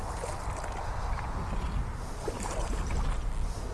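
Small waves lapping at a stony shoreline, with wind buffeting the microphone in a steady low rumble and a few faint splashes.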